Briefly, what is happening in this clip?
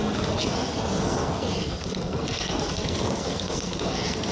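Wind buffeting the microphone of a camera carried on a bicycle riding at about 20–25 km/h over a muddy grass track. Scattered light rattles and clicks come from the bike.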